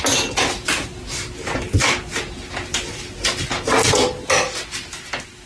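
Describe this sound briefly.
Squeegee worked in short strokes over heat transfer vinyl on a sheet of glass, pressing it down against its paper: a series of faint scrapes and paper rustles.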